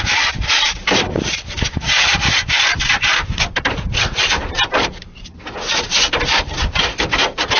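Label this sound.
scrubbing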